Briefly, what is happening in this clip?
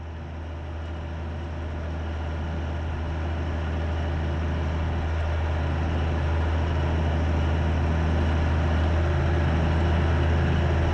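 Allis-Chalmers 200's turbocharged six-cylinder diesel running steadily with a deep, even hum while pulling a tandem disk in field tillage, heard from the operator's seat.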